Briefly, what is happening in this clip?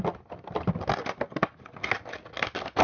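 A Funko Pop figure's cardboard box and plastic insert being worked open by hand.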